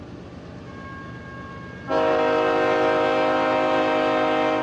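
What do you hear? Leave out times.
Diesel locomotive approaching and sounding its multi-chime air horn in the grade-crossing pattern.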